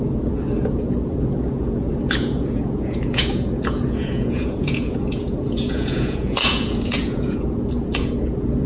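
Boiled crab leg shells being cracked and peeled apart by hand: scattered small cracks and snaps, with the sharpest crack about two-thirds of the way through and another just after.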